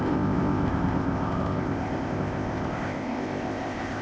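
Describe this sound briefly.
Sprint car engines running hard in a race on a dirt oval. The loudest engine's pitch rises and falls over and over, with more engine noise underneath.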